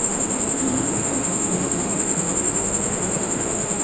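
A continuous high-pitched insect trill, like a cricket's, with an even soft hiss beneath it.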